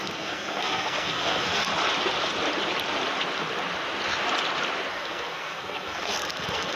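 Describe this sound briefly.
Sea waves washing and splashing against the rocks and concrete blocks of the shoreline: a steady rushing that swells and eases in loudness.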